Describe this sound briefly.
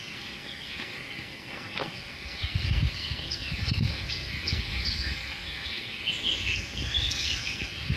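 Songbirds calling and singing, a busy run of short high chirps and quick falling notes.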